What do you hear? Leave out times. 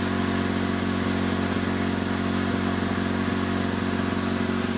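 1965 Lawn-Boy model 5233's freshly rebuilt two-stroke engine running steadily.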